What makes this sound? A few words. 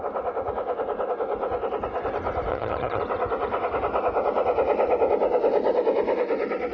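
model train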